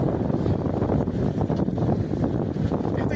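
Wind buffeting the microphone on an open boat at sea: a loud, uneven rumble with the rush of the sea behind it.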